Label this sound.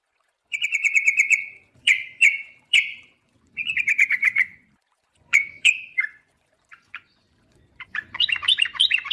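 bulbul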